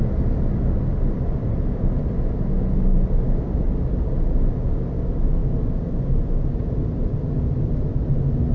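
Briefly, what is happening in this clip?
Renault Zoe electric car driving on the road: a steady low rumble of tyre and wind noise, with no combustion-engine sound.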